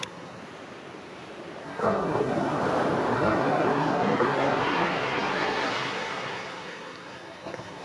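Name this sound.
ocean waves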